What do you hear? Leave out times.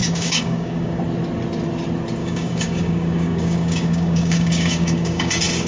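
Steel bicycle spokes ticking and clicking against the hub flange and each other as they are dropped into the front hub's holes during wheel lacing. The clicks are irregular.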